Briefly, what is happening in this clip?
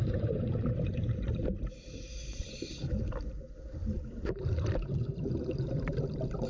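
A diver's breathing regulator underwater.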